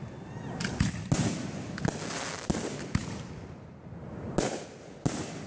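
Fireworks display: aerial shells bursting overhead in a string of about eight sharp, irregularly spaced bangs.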